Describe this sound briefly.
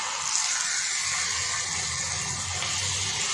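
Chopped tomatoes sizzling in hot oil on an iron tawa as a spatula stirs them in.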